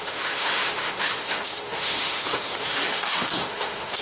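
Light, scattered clicks and rustles as a s'more is picked up and handled over a paper plate.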